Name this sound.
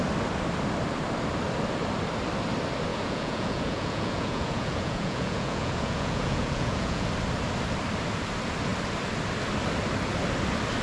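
ocean surf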